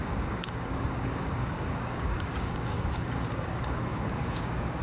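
Steady outdoor background noise with a faint low hum, and one small sharp click about two-thirds of a second in as the floodlight is handled against its metal mounting bracket.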